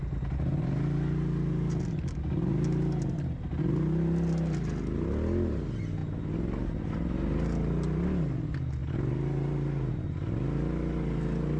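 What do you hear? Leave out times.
Polaris RZR side-by-side's engine revved in repeated short bursts, pitch rising and falling, with occasional clatter, as it crawls up rock ledges.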